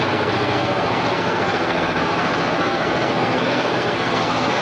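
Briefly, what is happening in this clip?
Diesel locomotive hauling a freight train, its engine running with a steady low drone under the train's rumble as it approaches and passes.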